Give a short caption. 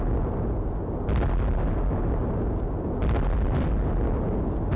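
Aerial fireworks exploding.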